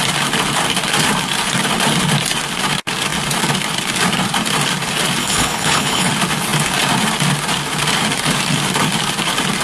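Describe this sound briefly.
Steady rain falling, with individual drops ticking.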